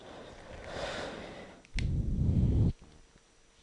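Handling of an SDHC memory card's plastic blister package, with a breathy rush of noise, a sharp click about two seconds in, and then a heavier low rumble for about a second.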